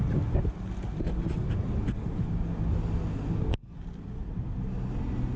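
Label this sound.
vehicle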